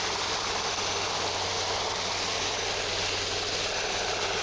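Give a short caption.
Steady, even hiss of background noise with a faint low hum under it; no bird call stands out.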